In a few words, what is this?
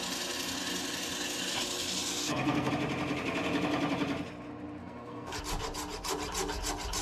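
wood lathe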